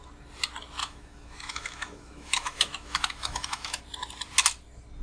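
Typing on a computer keyboard: an irregular run of keystrokes as a password is entered at a git push prompt, ending with a louder key press near the end.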